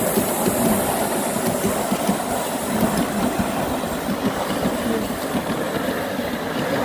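Model steam locomotive, LMS Princess Coronation 'Duchess of Hamilton', running with its train of coaches along the track, with a high hiss that fades as the train draws away.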